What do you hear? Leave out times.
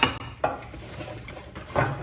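Baking trays clattering as they are handled and set down: a string of light, irregular clanks, some with a short ring.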